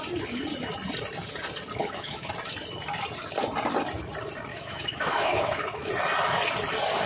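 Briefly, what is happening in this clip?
Chicken curry simmering and sizzling in a metal kadai over a wood fire, with a few sharp taps.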